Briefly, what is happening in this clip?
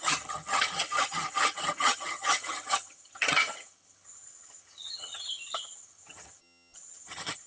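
Hand saw cutting a wooden pole.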